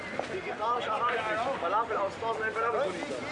Kollwitzkiez, Berlin, Deutschland - Berlin. Kollwitzplatz – Markt
Standort: Kollwitzplatz, Kollwitzstraße Ecke Wörther Straße. Blick Richtung Nordwest und Südost.
Kurzbeschreibung: Wochenmarkt mit Marktschreiern und Publikum.
Field Recording für die Publikation von Gerhard Paul, Ralph Schock (Hg.) (2013): Sound des Jahrhunderts. Geräusche, Töne, Stimmen - 1889 bis heute (Buch, DVD). Bonn: Bundeszentrale für politische Bildung. ISBN: 978-3-8389-7096-7